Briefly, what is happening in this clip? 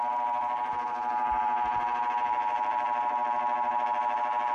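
Emergency Alert System attention signal: the steady two-tone alarm (853 Hz and 960 Hz sounded together), here announcing a Required Monthly Test.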